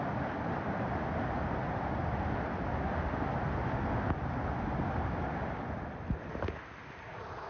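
Steady roar of rushing water from a large waterfall, a dense even noise that drops somewhat in level about seven seconds in.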